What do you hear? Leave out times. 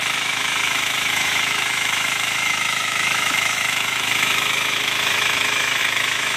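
Mini power tiller (power weeder) engine running under load as its rotary tines churn dry, dusty soil: a loud, steady mechanical clatter.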